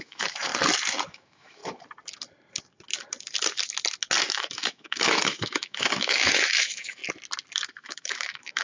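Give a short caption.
Foil trading-card packs being torn open and crinkled by hand: irregular bursts of crackling foil wrapper.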